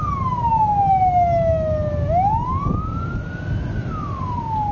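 Ambulance siren wailing, its pitch rising and falling slowly, about one sweep every three seconds, over a low rumble.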